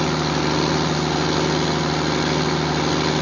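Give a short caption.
Diesel engine of a used 180 kVA John Deere generator set running steadily at constant speed.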